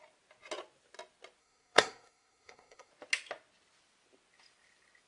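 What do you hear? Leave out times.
Handling of a top-loading portable CD boombox: a disc being set in place, the lid and buttons giving a string of sharp plastic clicks.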